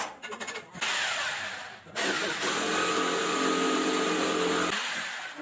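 Handheld electric angle grinder cutting into the brick masonry. It starts about half a second in, breaks off for a moment, then runs steadily with a whining motor note before winding down near the end.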